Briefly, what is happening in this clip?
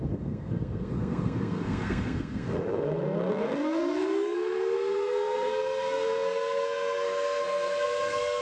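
Federal Signal Thunderbolt 1000T rotating outdoor warning siren winding up. After a rushing noise.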